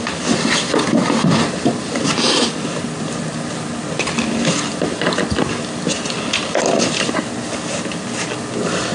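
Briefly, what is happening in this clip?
Handling noises from a refrigerant identifier and its hard plastic case as it is unpacked: scattered plastic knocks, clicks and wrapper rustling.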